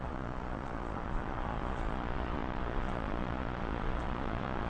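Steady rushing cabin noise of an Airbus A380 in flight: air and engine noise heard inside the passenger cabin.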